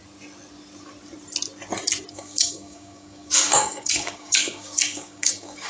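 A person sips a strong spirit of about 45% alcohol from a wine glass, then tastes it with a run of lip smacks and mouth clicks, about two a second, with one louder gulp or smack near the middle. A faint steady hum sits underneath.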